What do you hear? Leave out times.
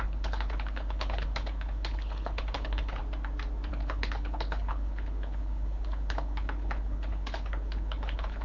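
Typing on a computer keyboard.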